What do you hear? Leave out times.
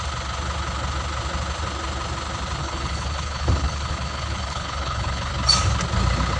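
The vehicle's engine idling steadily, heard from inside the cab, with a few brief knocks.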